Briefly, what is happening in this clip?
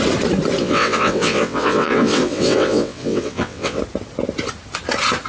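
Pages of a paperback picture book being opened and turned, a string of irregular crackly paper rustles.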